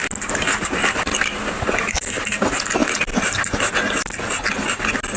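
Chewing and wet mouth smacks of a person eating rice and fish curry by hand, a dense run of small irregular clicks, with the soft squelch of fingers mixing rice and gravy on the plate about three and a half seconds in.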